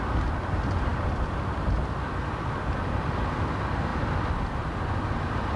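Steady road and engine noise of a moving car, heard from inside the cabin: an even, low rumble with no change in pace.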